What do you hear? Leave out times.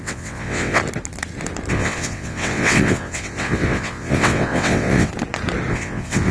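Wood campfire crackling, with irregular sharp pops scattered throughout.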